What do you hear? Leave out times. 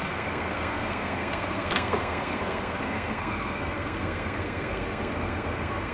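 Steady hum of a car ferry's machinery heard from inside the vessel.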